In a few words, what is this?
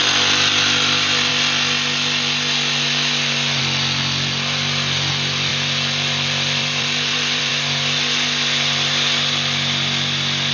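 jigsaw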